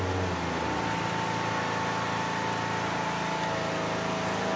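Lawn mower engine running steadily, its pitch shifting slightly about half a second in.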